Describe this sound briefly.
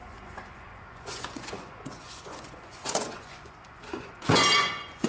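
Cardboard handling.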